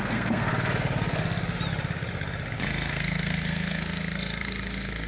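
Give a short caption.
Outdoor street background.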